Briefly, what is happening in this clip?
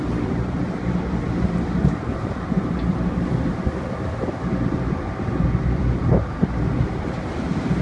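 Fishing boat's diesel engine droning steadily under gusting wind on the microphone and rough seas washing past the hull.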